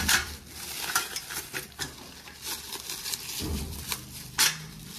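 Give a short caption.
Packing material and loose metal parts, such as the kit's screws, being handled and rummaged through: rustling with scattered sharp clicks and clinks.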